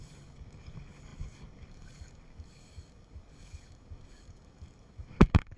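Spinning reel being cranked to retrieve line against a hooked fish: a faint mechanical whir that comes back with each turn of the handle, over wind and water noise. Near the end come a few loud sharp knocks, then the sound briefly cuts out.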